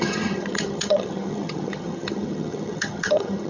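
Retevis RT52 handheld radio's controls being worked: several faint clicks, with two short beeps from the radio, one about half a second in and one near the end.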